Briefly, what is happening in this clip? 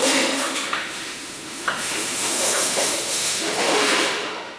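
Irregular metallic knocks and clanks of workshop work, coming and going in loud patches.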